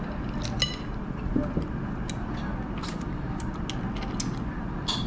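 Small shells of siput sedut snails clinking against a china plate, with a few short sucking sounds as the snails are sucked from their shells, over a steady low background noise.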